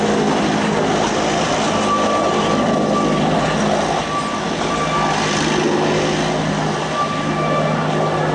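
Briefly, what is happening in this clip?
Narrow-gauge passenger train running along the track, the coaches rumbling steadily on the rails as it draws away, the sound rising and falling gently.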